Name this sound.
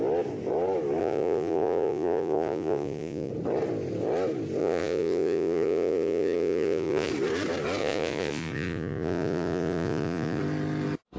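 ATV engine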